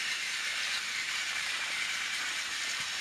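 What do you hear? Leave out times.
Battery-powered Thomas & Friends TrackMaster toy trains running on plastic track, a steady high-pitched motor whir and wheel rattle, with a few light clicks.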